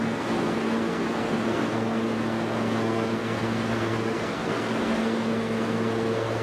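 Steady hum and rush of a New York City subway car standing at the platform with its doors open, its air conditioning and electrical equipment running; a low hum holds throughout while a higher hum drops in and out.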